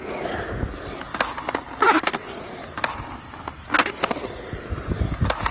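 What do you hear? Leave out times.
Skateboard wheels rolling over a concrete bowl.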